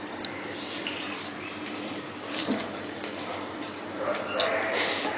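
Close-miked eating sounds: wet chewing and lip smacks while eating rice by hand, with fingers squishing and mixing rice on a steel plate and scattered sharp clicks.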